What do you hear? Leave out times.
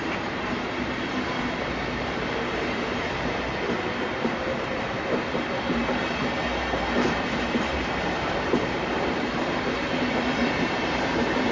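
A rake of DB InterCity passenger coaches rolling past on the track.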